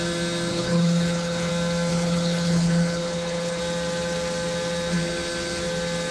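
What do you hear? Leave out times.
Syil X7 CNC mill's spindle running a 1/4-inch three-flute flat endmill at 10,000 RPM through a 3D adaptive clearing cut under flood coolant.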